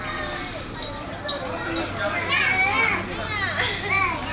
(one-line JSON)
{"title": "Shihfen Train Station, Pingxi District, New Taipei City - Firework", "date": "2012-11-13 15:44:00", "latitude": "25.04", "longitude": "121.78", "altitude": "179", "timezone": "Asia/Taipei"}